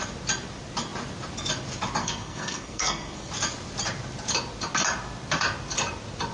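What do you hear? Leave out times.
Irregular light clicks and taps coming in small clusters, with a few faint short high chirps among them.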